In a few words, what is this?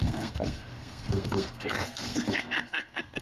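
dog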